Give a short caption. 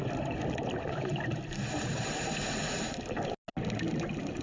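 Underwater water noise on a camera: steady gurgling and churning rumble.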